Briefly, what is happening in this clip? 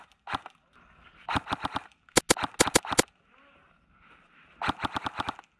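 Airsoft electric gun (Kingarms PDW AEG) firing quick strings of shots, about six volleys with short pauses between them.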